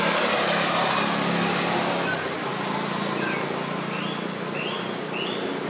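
Outdoor background of steady hiss and a low hum, with a run of four or five short, high, arched chirping calls about half a second apart in the second half.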